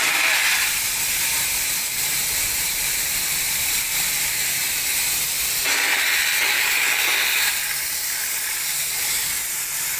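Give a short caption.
Fire sprinkler head on a short riser pipe discharging, a steady loud hiss of water spray under system pressure after its heat element was set off with a torch.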